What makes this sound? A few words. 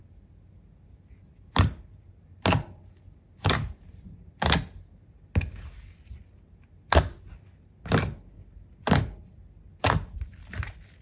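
slime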